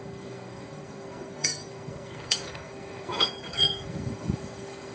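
Iron poles and U-shaped connectors of a folding fire rack knocking and clinking as they are fitted together: sharp metal clicks about one and a half and two and a half seconds in, then a pair of ringing clinks near four seconds, over a faint steady hum.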